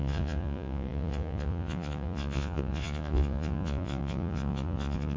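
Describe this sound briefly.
An emergency vehicle's siren wailing.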